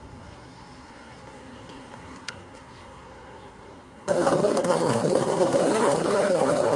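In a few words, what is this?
motor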